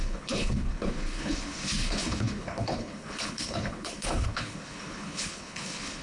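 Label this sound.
handling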